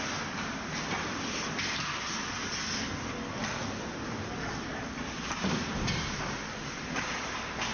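Ice hockey play heard from a camera on the goal net: skate blades scraping the ice under a steady wash of rink noise, with several sharp clacks of sticks and puck.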